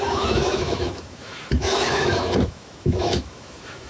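Small squeegee scraping chalk paste across a silkscreen stencil in three faint strokes, the last one short; the paste glides smoothly over the mesh.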